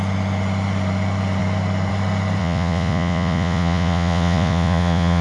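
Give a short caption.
Fendt Favorit 711 tractor's diesel engine running steadily under load while pulling a plough through the field, a low even drone that grows steadily louder as the tractor comes closer.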